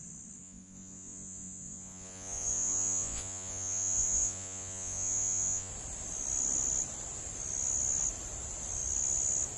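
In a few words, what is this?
insects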